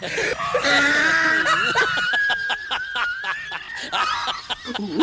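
People laughing hard, several voices overlapping with snickers and shrieks; a little past the middle comes a fast, even run of cackling laughter at one held pitch.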